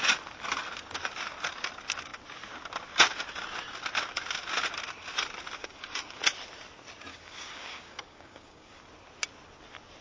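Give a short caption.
A folding aluminium stove windscreen and a small camping gas stove being handled and packed up: a run of light metallic clinks, rattles and crinkles.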